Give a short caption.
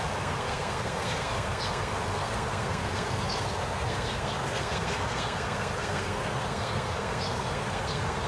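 Steady rain falling on a garden: an even hiss with many scattered small ticks of single drops, over a low rumble.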